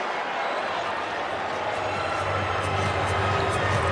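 Hockey-arena crowd and building ambience: a steady, even wash of noise with no single event standing out, and a low hum that grows about halfway through.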